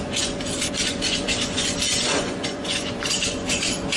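Irregular light clicks and clinks of a two-piece metal disentanglement puzzle as its interlocked pieces are twisted and knocked against each other by hand, with one firmer knock a little past halfway.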